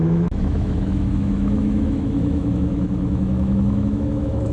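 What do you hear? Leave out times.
Performance car engines revving hard as cars pull away from a car meet, the revs rising and dropping again and again in three spells.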